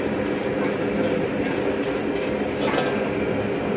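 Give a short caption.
Gas wok burner running steadily under a wet wok.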